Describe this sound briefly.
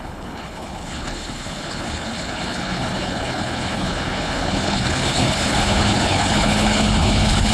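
A passing vehicle.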